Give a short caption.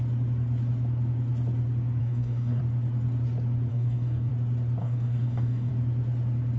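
Steady low hum of commercial kitchen equipment, with faint clicks of a chef's knife slicing roast duck breast against a ceramic plate.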